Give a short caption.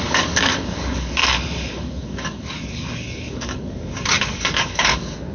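Handheld aerosol spray can being handled, giving short metallic clicks and rattles.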